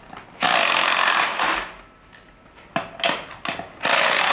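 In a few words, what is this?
impact wrench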